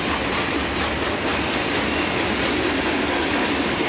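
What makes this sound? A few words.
freight train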